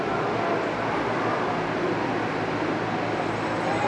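Steady background noise of a hall: an even, continuous wash of sound with no clear voice or distinct event.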